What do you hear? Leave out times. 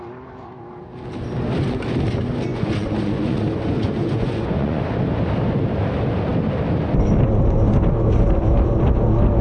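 Ford Ranger Raptor's 3.0-liter EcoBoost V6 revving hard, its pitch climbing and falling back several times.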